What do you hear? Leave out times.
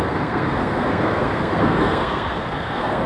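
Wind rushing over the microphone.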